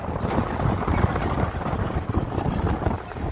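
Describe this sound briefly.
Wind buffeting the microphone over a low rumble of travelling along a paved road, steady with uneven gusts.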